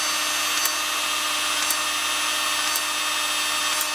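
Powered Uponor ProPEX expansion tool running steadily, its expander head clicking about once a second as it opens and rotates inside a PEX pipe end and ring, stretching them to take a fitting.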